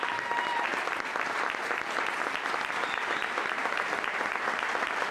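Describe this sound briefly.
Large audience applauding steadily.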